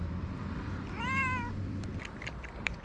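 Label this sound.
cat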